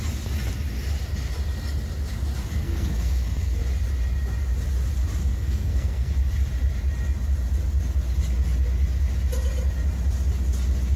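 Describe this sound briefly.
Covered hopper cars of a long freight train rolling past, a steady low rumble with faint wheel clatter.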